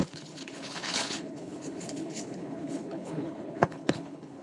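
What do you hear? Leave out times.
Steady hum and hiss of air moving through an airplane lavatory ventilation vent.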